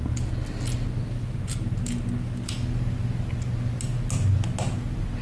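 Scattered light clicks and taps, about eight in all, of fingers handling small metal parts inside an opened iPhone 8 Plus; the loudest come in a cluster about four seconds in. A low steady hum runs underneath.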